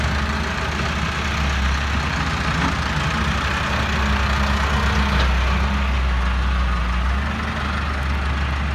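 Diesel engines of a tractor pulling a trailer and an excavator digging, running steadily as a low rumble that swells a little past the middle and eases near the end.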